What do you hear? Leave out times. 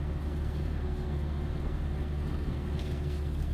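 Yanmar YH7140 combine harvester running steadily while harvesting rice, heard from inside the cab: a loud, even drone of engine and threshing machinery with a deep hum and a few scattered clicks.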